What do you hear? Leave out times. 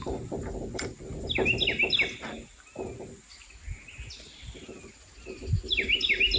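A songbird singing three short phrases of quick, repeated falling notes.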